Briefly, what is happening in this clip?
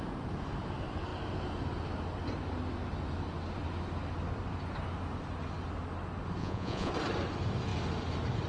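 Demolition-site machinery: a steady low diesel drone of heavy plant running.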